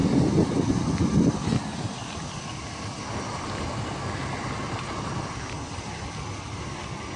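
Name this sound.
wind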